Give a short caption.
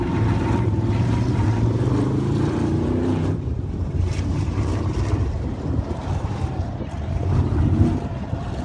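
Winged sprint cars' V8 engines running laps, the engine pitch rising and falling again and again as the cars speed up and ease off around the track.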